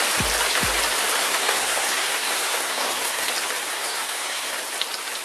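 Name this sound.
rain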